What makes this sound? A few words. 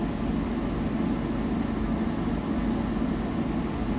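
wood stove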